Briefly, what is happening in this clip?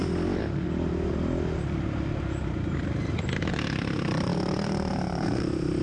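Sport quad's engine running hard under load on a rough trail, the revs rising and falling with the throttle, heard from on board with knocks and rattles as the machine crosses rough ground.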